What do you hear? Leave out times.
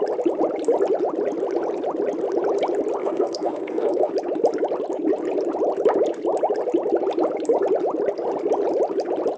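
Steady, continuous bubbling of aquarium water, a dense low bubbling full of small pops.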